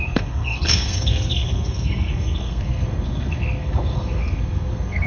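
Birds chirping in short, high calls repeated every half second or so over a steady low rumble, with a brief rustle about a second in.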